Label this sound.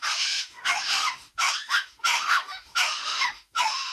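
dog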